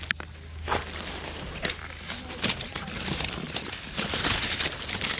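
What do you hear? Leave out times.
Leaves and twigs rustling and scraping against a dog-mounted GoPro as the dog pushes through dense undergrowth.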